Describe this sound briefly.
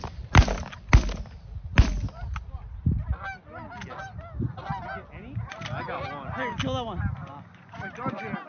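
Canada geese honking as a flock comes in over the decoys.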